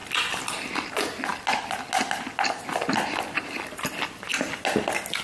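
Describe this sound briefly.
Close-up eating.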